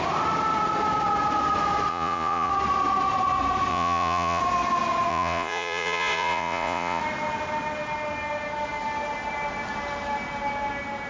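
Fire truck siren winding up quickly, then falling slowly in pitch as it runs down, with one blast of the truck's air horn about five and a half seconds in.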